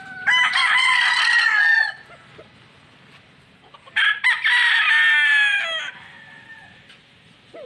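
Gamefowl roosters crowing: two long crows about four seconds apart, each sliding down in pitch at the end.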